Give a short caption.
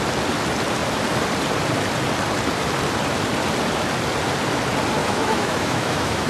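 Fast, shallow stream rushing over rocks in white-water rapids: a steady, unbroken rush of water.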